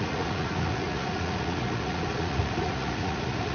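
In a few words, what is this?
machine hum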